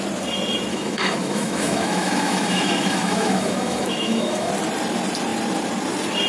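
Fingers breaking up and squishing boiled egg in curry gravy in a bowl, with one sharp click against the dish about a second in, over a steady low hum.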